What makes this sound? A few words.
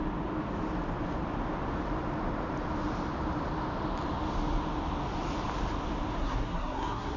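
vehicle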